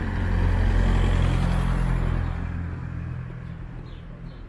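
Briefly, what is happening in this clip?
A motor vehicle passing on the road alongside.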